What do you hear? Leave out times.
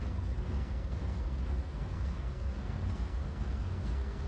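Fairground ambience: a steady, loud low rumble with a faint held tone.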